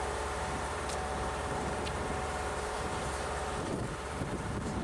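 An engine idling with a steady low drone, which drops away about four seconds in.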